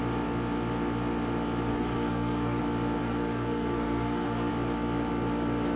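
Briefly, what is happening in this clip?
Steady electrical hum made of several held tones over a fast, low pulsing throb.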